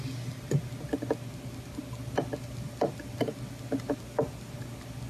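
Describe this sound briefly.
TWSBI Eco piston-filler fountain pen being filled from a glass ink bottle: scattered small clicks and ticks as the piston knob is twisted and the pen touches the bottle neck.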